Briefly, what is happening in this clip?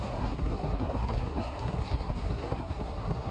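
Category 4 hurricane winds blowing steadily and buffeting the microphone, with wind-driven rain, in one loud unbroken rush.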